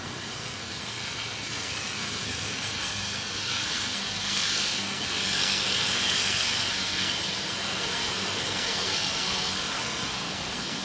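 Road traffic: a steady low engine hum, with the noise of a passing motor vehicle swelling through the middle and fading again.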